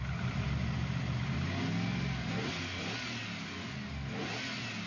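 1995 Pontiac Trans Am's LT1 V8 with a TPIS camshaft, fully warmed up, given light revs by hand at the throttle linkage. The engine note rises and falls back a couple of times.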